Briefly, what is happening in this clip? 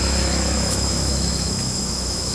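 Crickets and other night insects chirring steadily.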